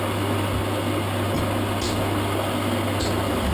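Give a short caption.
Kitchen worktop handling while hot cross buns are readied for a toaster: a few sharp clicks and knocks.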